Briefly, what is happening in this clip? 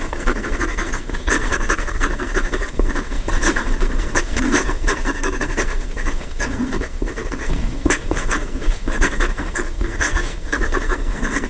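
Fountain pen calligraphy nib writing quickly on notebook paper: a run of short, irregular pen strokes with brief pauses between words.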